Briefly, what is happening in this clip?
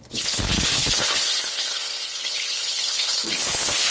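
Potatoes dropped into hot oil in a kadai.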